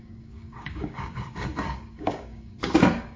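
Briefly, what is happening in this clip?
Kitchen knife scoring whole tilapia on a wooden cutting board: light taps and scrapes.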